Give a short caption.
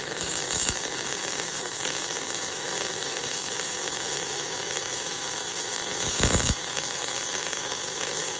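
Welding arc of an automatic longitudinal seam welder running steadily along a tank seam: a continuous hiss, strongest in the high range, with a hum underneath and a couple of faint low thumps.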